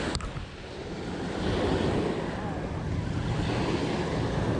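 Small waves breaking and washing up on a sandy beach, with wind rumbling on the microphone; the surf swells louder about one and a half seconds in. A single sharp click about a third of a second in.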